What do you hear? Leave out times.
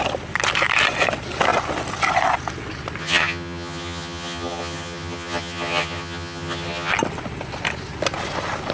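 Hands handling vegetables, leaves and crabs.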